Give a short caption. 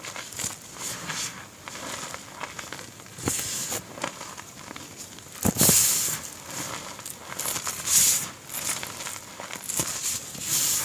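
Hands scooping, squeezing and crushing a pile of powdered gym chalk with small chunks in it.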